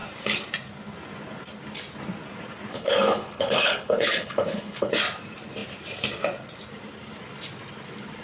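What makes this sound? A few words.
kitchen utensils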